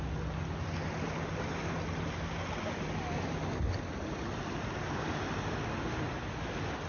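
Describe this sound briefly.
Small waves lapping against shoreline rocks on a calm sea, a steady wash of water.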